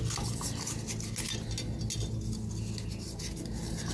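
Scattered light clicks and small scrapes of a plant label being handled where it hangs on a wire orchid hanger, over a steady low hum.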